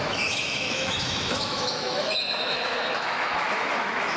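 Basketball play on a hardwood court: sneakers squeaking in many short, high squeaks, with the ball bouncing and voices calling out in the hall.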